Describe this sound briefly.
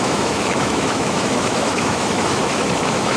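Inflatable hot tub's air-bubble system running: a steady, even rush of bubbling, churning water, with a few faint splashes.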